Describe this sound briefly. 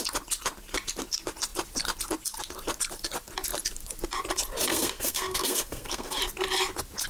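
Close-miked eating sounds: wet chewing and mouth noises.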